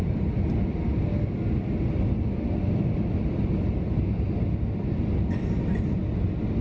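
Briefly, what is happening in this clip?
Steady roar of an Airbus A320's jet engines and rushing airflow heard from inside the passenger cabin during the descent toward landing, a deep even rumble with no breaks.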